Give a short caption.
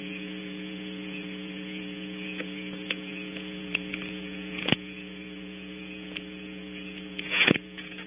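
Steady electrical hum with a faint buzz from the nest camera's audio feed.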